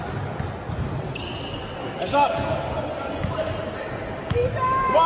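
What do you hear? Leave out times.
A basketball dribbled on a hardwood gym floor.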